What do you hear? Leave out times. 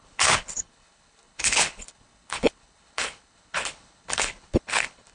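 Hand-twisted pepper mill grinding black pepper.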